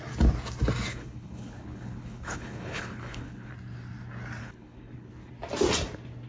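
Cardboard box and grass tray being handled: a sharp knock and a second thump in the first second, softer rustling and scraping of cardboard after, and another thump about six seconds in.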